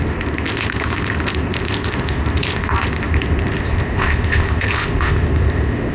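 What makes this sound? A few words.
sauce pouring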